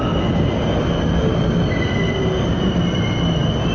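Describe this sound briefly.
R68 subway car running through the tunnel with a loud steady rumble and a high-pitched squeal from the wheels.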